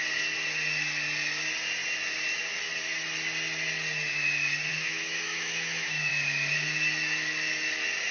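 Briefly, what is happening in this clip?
Night Hunter micro RC coaxial helicopter in flight: its small electric motors give a high whine over a rotor hum.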